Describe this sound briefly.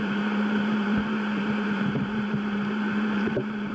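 Underwater sound of a shallow river: a steady low hum over a muffled hiss of flowing water.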